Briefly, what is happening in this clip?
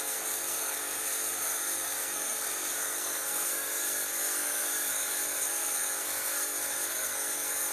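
Electric pressure washer running steadily, its motor humming under the hiss of the water jet spraying into an air-conditioner's blower and coil.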